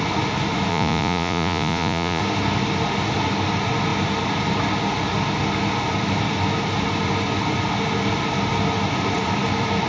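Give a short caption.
A steady mechanical hum and hiss.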